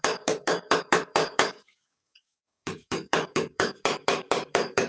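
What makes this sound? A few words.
hammer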